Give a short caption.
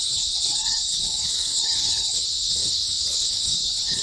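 Monkeys giving short, repeated squeals that rise and fall in pitch, over a steady high buzz of insects.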